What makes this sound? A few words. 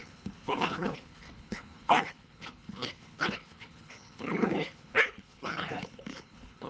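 cockatoo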